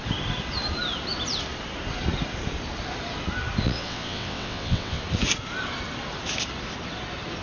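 Small birds chirping on and off with short, quick falling calls over a steady outdoor background hiss, with a few low thumps in the first half and two sharp clicks a little past the middle.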